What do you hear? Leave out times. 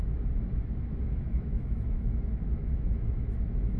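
Hokuriku Shinkansen train running at speed, heard from inside the passenger car: a steady deep rumble with a faint high whine that swells and fades a few times.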